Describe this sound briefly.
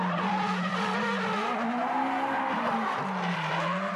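A drift car sliding through a corner, its engine revs rising and falling over and over with the throttle, over continuous tyre squeal and skidding.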